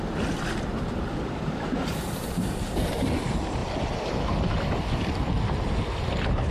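Wind buffeting the microphone on an open boat at sea, with water sloshing around the hull; a brighter rush of hiss comes in about one and a half seconds in.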